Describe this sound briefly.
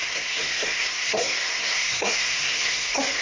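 Chicken pieces sizzling as they sear in masala in a non-stick pan over a high gas flame, while a spatula stirs and scrapes them.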